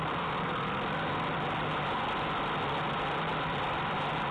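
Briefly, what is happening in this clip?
Motorcycle engine running steadily at low revs, heard close up from the bike itself, with small rises and falls in pitch.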